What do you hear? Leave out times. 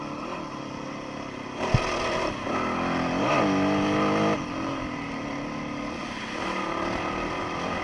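Dirt bike engine being ridden hard.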